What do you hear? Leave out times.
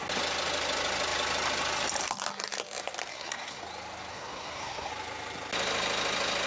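Car tyre rolling over toy vehicles and crushing them, with clusters of cracking and crunching several times, over the car's engine running at low speed.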